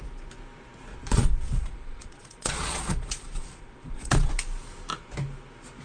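A cardboard box being handled and opened by gloved hands: a few separate knocks and thumps of cardboard against the table, with a longer rustle a little before the middle.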